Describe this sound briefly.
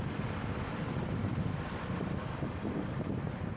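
Case IH MX255 tractor's 8.3-litre six-cylinder turbo diesel idling steadily.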